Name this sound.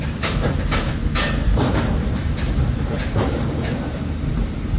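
metal clanking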